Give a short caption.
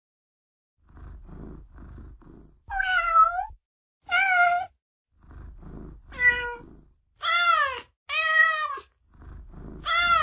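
Cat meows and purring from Google Search's "cat" Easter egg. About twenty short meows, each rising and falling in pitch, come one after another at uneven gaps, with a low purr between them after the first two.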